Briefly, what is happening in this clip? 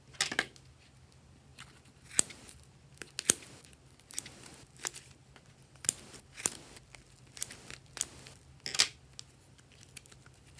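Thin plastic packets of modelling clay crinkling and tearing as they are opened and squeezed empty by hand.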